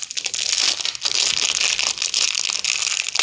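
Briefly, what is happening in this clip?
Clear plastic candy wrapper being unwrapped from a coiled sweet by hand, crinkling and crackling in many rapid irregular bits.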